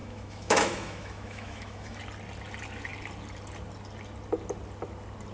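Two sharp knocks about a second apart, then vinegar-and-water pickling liquid trickling from a plastic measuring jug into a large glass jar packed with caper shoots and garlic.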